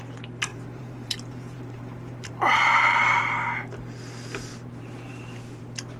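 A man's breathy hiss of air through the open mouth, about a second long near the middle, as he reacts to a hot, spicy mouthful of stew. A few faint clicks come before it.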